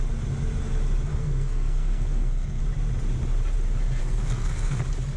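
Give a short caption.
A 4x4 vehicle's engine running steadily at low speed on a muddy track, with wind noise on the microphone.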